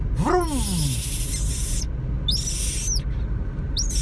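A baby monkey gives three shrill, raspy screeches: a long one starting about half a second in and lasting over a second, then two short ones with an arching pitch about three and four seconds in. A low voice-like tone slides up and back down at the start of the first screech.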